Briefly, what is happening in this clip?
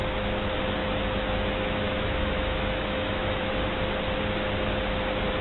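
Steady background hiss with a constant, unchanging electrical whine and a fainter low hum underneath.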